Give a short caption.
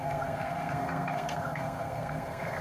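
Hornby Class 800 OO gauge model train running past, faint: a steady low motor hum with a few irregular clicks of its wheels over the track.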